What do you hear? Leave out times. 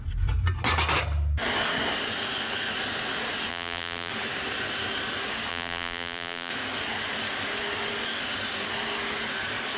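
Cordless drill running steadily under load, its bit working a bolt hole in a metal dozer cover plate held in a vise.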